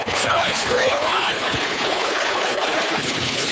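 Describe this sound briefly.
Hockey arena crowd noise, a steady dense roar.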